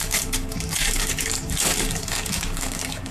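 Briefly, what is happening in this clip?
A stack of Score football trading cards being thumbed through by hand.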